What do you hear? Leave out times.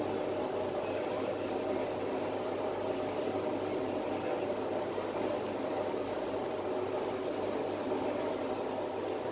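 UV flatbed printer running: a steady fan-like rush.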